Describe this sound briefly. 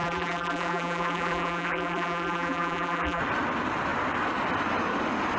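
Dassault Falcon 2000S business jet on landing approach with its gear down, the noise of its two Pratt & Whitney Canada PW308C turbofans passing overhead.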